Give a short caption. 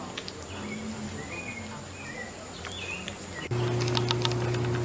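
Baby sloths squeaking: short high chirps, several of them, some gliding a little up or down.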